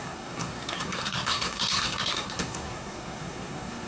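Typing on a computer keyboard: a quick run of faint clicks lasting about two seconds, busiest in the middle.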